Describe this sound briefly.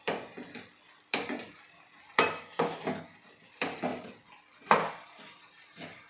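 Spatula scraping and knocking against a nonstick frying pan while stirring a dry mix of grated coconut and onion.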